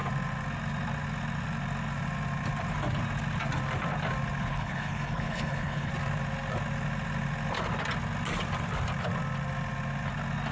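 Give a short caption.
JCB 3DX backhoe loader's diesel engine running steadily while its backhoe bucket digs out stones, with sharp knocks and clatters of the bucket and rocks at irregular moments throughout.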